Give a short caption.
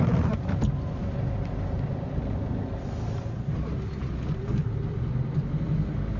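Car engine and road noise heard from inside the cabin while driving. The engine's hum is steady and shifts in pitch now and then as speed changes.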